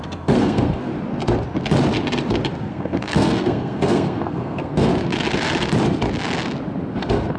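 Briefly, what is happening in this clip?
Fireworks display.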